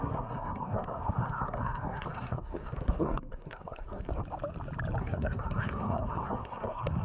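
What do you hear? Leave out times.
Muffled underwater water noise around a submerged camera housing: sloshing and gurgling with a few sharp knocks.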